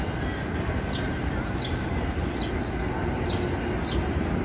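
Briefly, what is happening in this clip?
Wild common myna calling.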